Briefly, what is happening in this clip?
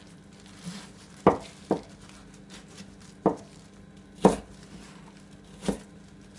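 Kitchen knife chopping onion into dice on a plastic cutting board.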